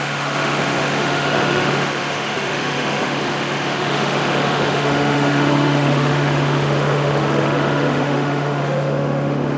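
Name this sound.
generator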